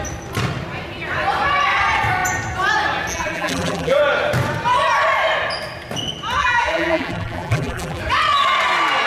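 A volleyball rally in a gym: sharp smacks of the ball off players' hands and arms, a sharp one at the very start and more every second or two, under players' and spectators' shouts and cheers that echo in the hall and swell near the end.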